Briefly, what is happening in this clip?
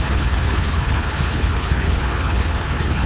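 Heavy-haul truck's diesel engine running steadily as it slowly tows a multi-axle trailer loaded with a train car past, a low rumble throughout.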